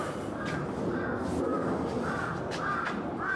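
A bird calling over and over, about two short calls a second, the calls growing louder toward the end. A few sharp clicks sound between the calls.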